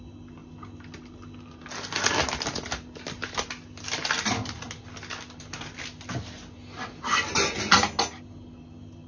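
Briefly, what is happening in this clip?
Kitchen handling noises over a faint steady hum.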